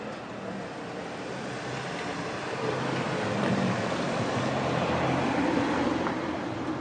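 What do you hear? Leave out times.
A minivan drives across the level crossing.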